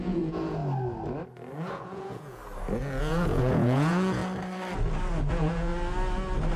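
Ford race car engine revving hard, its pitch climbing and dropping again and again as the car is driven flat out and drifted through bends, loudest about halfway through.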